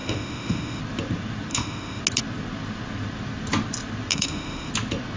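Computer mouse clicking: two sharp pairs of clicks, one about two seconds in and another two seconds later, with fainter ticks in between.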